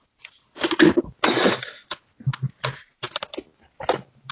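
Casement window crank operator being turned to close the sash: an irregular run of sharp mechanical clicks and short scrapes starting about half a second in.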